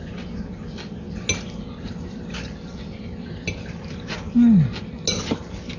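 Metal fork tossing salad in a glass bowl: soft stirring with three sharp clinks of the fork against the glass. Loudest is a short low sound falling in pitch about four and a half seconds in.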